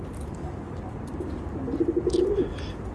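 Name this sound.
pigeon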